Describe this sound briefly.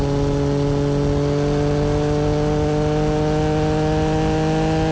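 2014 Yamaha FZ-09's three-cylinder engine running under load at road speed.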